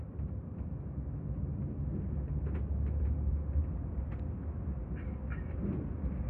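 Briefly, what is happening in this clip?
Volvo 9700 Grand S coach heard from inside the cabin at highway speed: steady low engine and road rumble.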